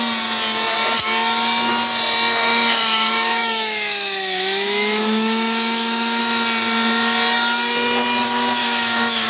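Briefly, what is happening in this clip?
Electric hand planer running as it shaves down a bowed toon-wood plank. Its steady motor whine sags briefly in pitch each time the cutter bites.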